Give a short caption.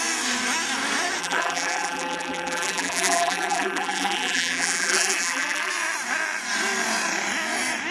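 Several radio-controlled racing trucks' motors whining, several at once, the pitch climbing and dropping over and over as they accelerate and slow round the track.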